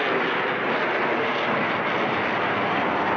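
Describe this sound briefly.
F-35C Lightning II's single afterburning turbofan running loud and steady as the jet flies a slow, gear-down pass at high power, a simulated carrier wave-off.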